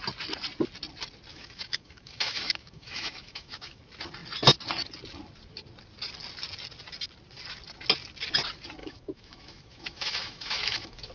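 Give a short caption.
Plastic gloves crinkling and small metal parts clicking as shear blades are handled.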